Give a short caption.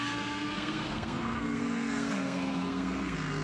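Race cars' engines at full throttle as several cars pass one after another, the pitch climbing again and again as they accelerate through the gears. The sound is loud throughout, with overlapping engines.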